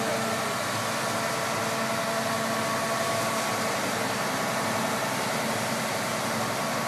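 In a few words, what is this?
truck engine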